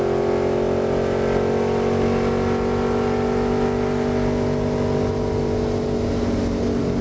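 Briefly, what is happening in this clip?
Stock car's V8 engine running hard at racing speed, heard from inside the cockpit with road and wind noise. The engine note stays steady and loud, eases slightly.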